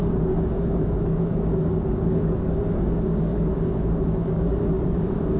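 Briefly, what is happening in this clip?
Car cruising at steady expressway speed: even road and engine noise with a constant low hum, unchanging throughout.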